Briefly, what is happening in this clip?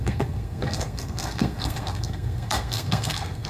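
Scattered clicks, taps and crinkles of a cardboard trading-card blaster box and its wrapping being opened by hand, with a few sharper clicks among them.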